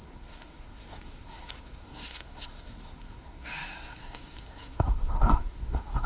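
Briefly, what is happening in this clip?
Footsteps and scuffing on grass right beside the microphone.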